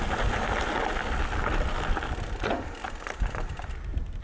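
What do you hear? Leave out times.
Mountain bike rolling over a rough trail: steady tyre and rattling noise with scattered knocks.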